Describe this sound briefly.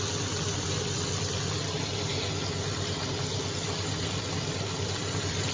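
Chicken karaage deep-frying in hot oil: a steady bubbling sizzle over a low steady hum, with a few sharp pops.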